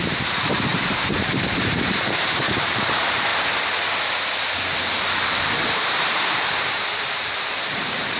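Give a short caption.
Steady rushing hiss of running water.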